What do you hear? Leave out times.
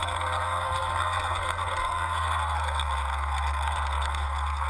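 Honda dirt bike's engine running as it is ridden, heard from a camera mounted on the bike, under a heavy deep rumble of wind on the microphone; the engine pitch rises and falls gently.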